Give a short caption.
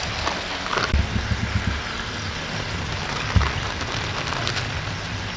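Beef burger patties sizzling in a hot metal pan: a steady frying hiss with scattered small pops and crackles.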